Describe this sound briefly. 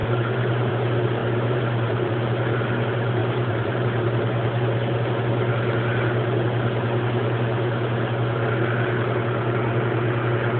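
A steady low hum with a hiss over it, unchanging throughout, like a fan or appliance running; no separate sound from the cat's licking stands out.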